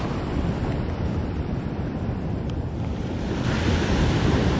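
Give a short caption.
Ocean surf breaking and washing up a sandy beach, rising and falling in several louder surges, with wind buffeting the microphone.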